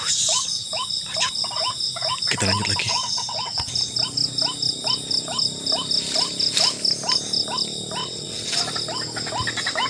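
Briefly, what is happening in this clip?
Night animal chorus.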